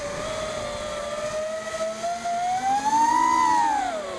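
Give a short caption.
FPV racing quadcopter's brushless motors and propellers, heard from the onboard camera.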